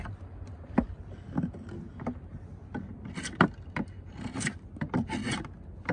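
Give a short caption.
Steel draw knife shaving a square black locust peg blank: a quick run of short scraping strokes as shavings peel off the hard wood.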